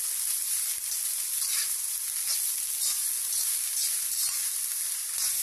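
Vegetables sizzling in hot oil in an iron kadhai on high heat, stir-fried with a spatula that scrapes and tosses them against the pan in repeated, irregular strokes.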